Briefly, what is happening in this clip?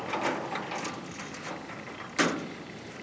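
Chicken wire mesh being handled while a small metal fence clip is fitted by hand to join two pieces: scattered sharp clicks of wire on metal.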